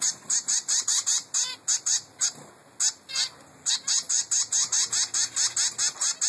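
Three-week-old zebra finch fledgling giving rapid, repeated begging calls, about five a second, to demand food from its parent. The calls pause briefly about two and a half seconds in, then resume.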